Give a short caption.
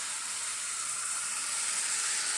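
Steam sound from the Tsunami TSU-2200 decoder in a Mantua 4-6-2 steam locomotive.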